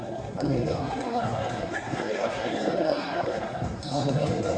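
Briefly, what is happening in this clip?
A basketball bouncing on a hardwood gym floor, with men's voices talking and calling throughout, echoing in a large gym.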